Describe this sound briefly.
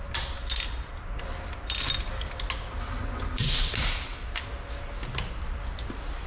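Torque wrench on a Peugeot 206's wheel bolts.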